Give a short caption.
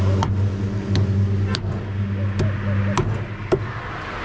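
Cleaver chopping through a catla fish.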